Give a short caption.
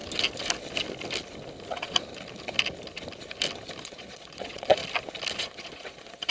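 Mountain bike descending a leaf-covered dirt singletrack: tyres rolling over wet leaves and dirt.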